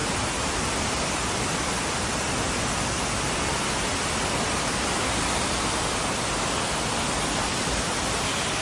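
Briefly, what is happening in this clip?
Waterfall in flood, swollen with muddy rainwater, pouring down heavily: a steady, unbroken rush of falling water.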